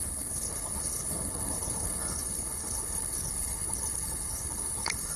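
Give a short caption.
Steady high-pitched insect chorus.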